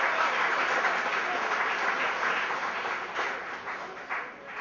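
Football crowd clapping and cheering a goal, loud at first and dying away over the last second or two.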